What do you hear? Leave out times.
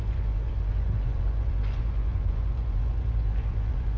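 Steady low hum of the assembly hall's room sound, with two faint knocks.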